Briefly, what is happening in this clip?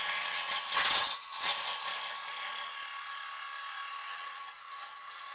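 Turning gouge cutting the inside of a large red oak bowl spinning on a wood lathe: a continuous rough, hissing scrape of wood being cut away.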